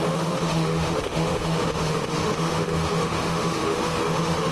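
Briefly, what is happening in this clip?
Two 190cc SYX single-cylinder four-stroke pit bike engines held at high revs in a double burnout, their rear tyres spinning against the asphalt.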